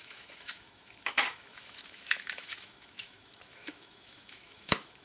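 Green plastic wrap crinkling and tearing in irregular crackles as it is pulled off a part by hand, with one sharp tap about four and a half seconds in as a folding knife is set down on the bench.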